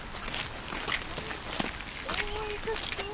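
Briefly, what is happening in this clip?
Footsteps of someone walking, a steady run of short scuffing steps, with brief snatches of voices now and then.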